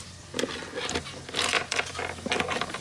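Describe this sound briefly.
Small plastic dollhouse toy pieces being picked up and handled by hand: irregular light clicks and rustles.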